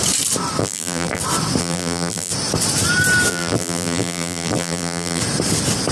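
Scattered sharp clicks and knocks, roughly one a second, over a faint steady hiss; a short high tone rises and falls a little past the middle.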